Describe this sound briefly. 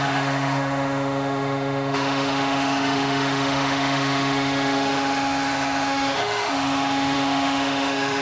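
Ice hockey arena goal horn sounding one long, steady blast over a cheering crowd, signalling a home-team goal.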